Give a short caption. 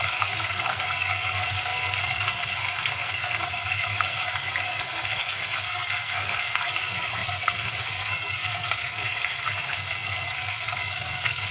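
Chicken pieces deep-frying in hot oil in a small pot, a steady sizzle.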